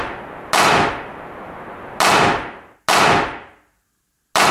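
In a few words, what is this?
clang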